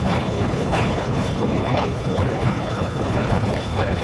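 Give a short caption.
Train rolling along as heard riding on its caboose: a steady rumble of wheels on the rails with irregular clicks from the rail joints and a thin, steady high tone.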